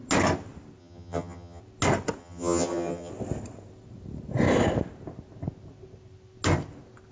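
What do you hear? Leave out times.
Tin snips cutting through strands of wire mesh one at a time.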